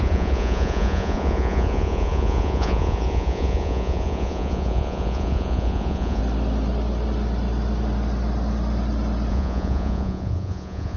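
CAT hydraulic excavator's diesel engine running steadily under working throttle while it holds and sets down a chained log, then dropping to a lower, quieter idle about ten seconds in.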